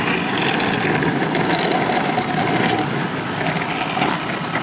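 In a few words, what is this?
longboard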